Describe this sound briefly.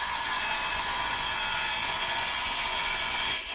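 Milwaukee M18 Fuel (2730-20 / CCS55) brushless cordless circular saw running and cutting through wood, a steady whine under load.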